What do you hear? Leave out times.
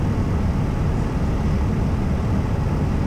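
Steady rush of airflow and engine noise inside an Airbus A320 cockpit in flight.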